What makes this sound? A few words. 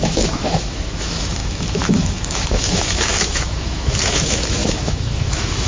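leaves rustling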